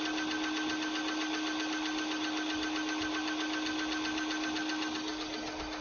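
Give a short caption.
Vonder MPA1010 airless paint sprayer's pump switched on.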